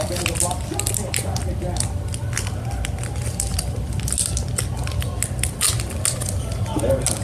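Light crinkling and scattered sharp clicks of a candy bag being handled, the loudest click a little before halfway through.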